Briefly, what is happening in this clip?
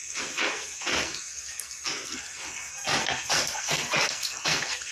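Water splashing and dripping off a wet cat being washed by hand over a wire cage, with many short irregular splashes and a few longer spells of pouring water.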